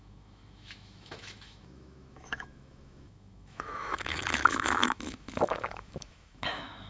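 Someone slurping sips of hot chocolate from a mug: a crackly, wet stretch of about two seconds, then a few shorter sips, and a sharp knock near the end.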